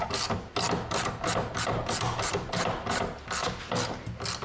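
Hand ratchet with a 9/16 socket worked back and forth on a lock nut, its pawl clicking in quick, even strokes, about four or five a second. The nut is not coming off: the bolt can be felt turning underneath along with it.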